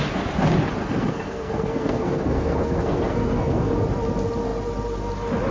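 A thunderclap breaks in suddenly and rumbles, then heavy rain falls steadily. A steady held tone sounds beneath the rain from about half a second in.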